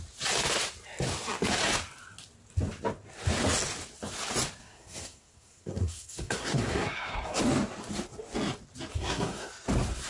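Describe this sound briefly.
Plastic stretch wrap being pulled and torn off a shipping pallet, crinkling and rustling irregularly.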